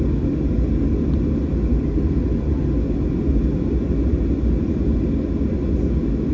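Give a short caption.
Cabin noise inside a Boeing 737-700 taxiing after landing: the CFM56-7B engines at idle and the airflow heard through the fuselage as a steady low rumble, with a faint high whine.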